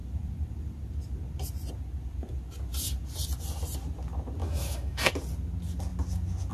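Fingers rubbing and pressing an adhesive plastic door sill guard down onto a Jeep Gladiator's door sill: a series of short rubbing strokes, with a sharp tap about five seconds in, over a low steady rumble.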